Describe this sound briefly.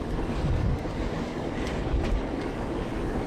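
Wind rushing over the microphone of a moving mountain bike's camera, mixed with mountain bike tyres rolling on a concrete road.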